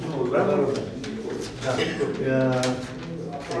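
Men's speech: short spoken replies and a drawn-out voiced sound, in a small room.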